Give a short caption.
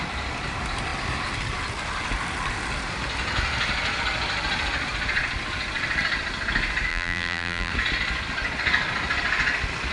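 Model train running round its track, heard from an open wagon in the train: the steady running noise of the wheels on the rails and the locomotive's electric motor.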